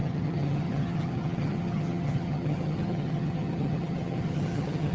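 Steady low rumble of store background noise, such as the building's air handling, with a faint thin steady tone over it.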